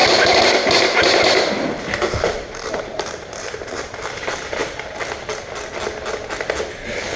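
Sharp clacks and clicks from an airsoft rifle being fired and handled. A cluster of loud clacks comes in the first second and a half, then a steady run of lighter clicks, about three or four a second.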